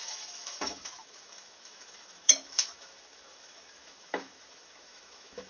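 A faint frying-pan sizzle dies away, then a handful of separate clinks and knocks of cookware and a fork against a glass plate.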